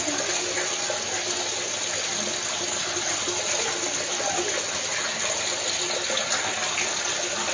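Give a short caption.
Water from a small homemade rock waterfall splashing steadily into a garden fish pond.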